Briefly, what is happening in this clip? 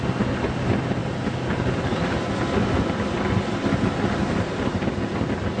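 Honda Gold Wing 1800's flat-six engine running at cruising speed on the open road, mixed with steady wind rushing over the microphone.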